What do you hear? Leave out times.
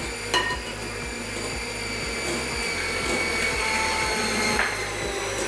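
Electric hand mixer running on its lowest speed, its beaters whirring through thick cream cheese in a glass bowl as it is mixed into a cheesecake batter.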